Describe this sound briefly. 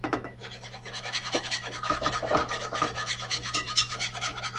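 Wire whisk scraping and clicking rapidly against a metal skillet as flour is whisked into hot oil for a gravy roux, with a steady low hum underneath.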